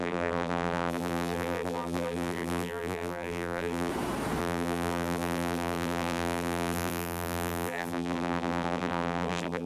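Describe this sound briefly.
Warehouse conveyor machinery running steadily, with voices talking over it.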